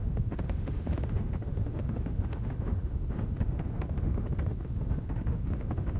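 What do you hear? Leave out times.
Falcon 9 first stage's nine Merlin engines heard from the ground during ascent: a steady deep rumble with dense crackling.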